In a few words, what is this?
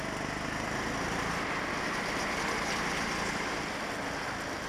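go-kart engine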